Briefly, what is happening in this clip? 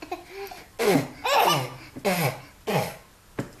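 Two children laughing.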